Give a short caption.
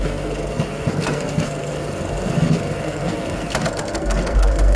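Rapid mechanical clatter of a film projector running, with a low rumble beneath.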